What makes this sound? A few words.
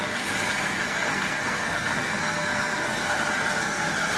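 kitchen tap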